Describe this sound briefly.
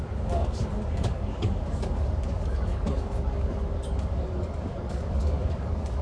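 Cabin noise on the lower deck of an Alexander Dennis Enviro500EV battery-electric double-decker bus cruising through a road tunnel: a steady heavy low rumble from the road and tunnel, with no engine, a faint steady whine and scattered light rattles and clicks from the bodywork.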